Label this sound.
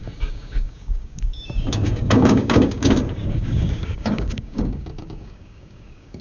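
dog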